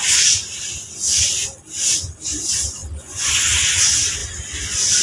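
Hands crumbling and squeezing dry, powdery red dirt, the grains rubbing and falling back in gritty, hissing swells that come and go about once a second.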